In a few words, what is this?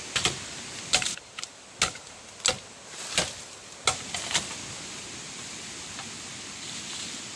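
knocks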